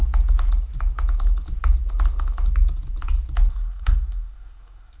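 Typing on a computer keyboard: a quick, irregular run of keystrokes that stops about four seconds in.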